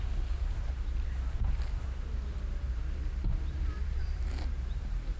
knuthenborg, safari park, donkeys eating meadow
inside the safari park area, wild donkeys eating meadow on a wide meadow - some visitors walking around talking
international sound scapes - topographic field recordings and social ambiences
8 September, 12:15